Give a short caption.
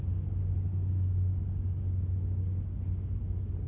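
A steady low motor rumble, like a nearby vehicle's engine running.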